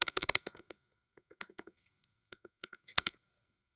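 Typing on a computer keyboard: a quick run of key clicks at the start, then scattered keystrokes, with one louder key strike about three seconds in.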